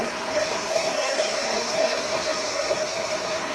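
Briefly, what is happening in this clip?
Pesa Elf electric multiple unit slowing as it pulls into a station platform: steady running and rolling noise that slowly fades.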